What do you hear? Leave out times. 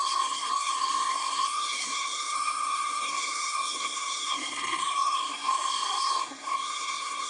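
Makita random orbital sander running on wood with a steady whine.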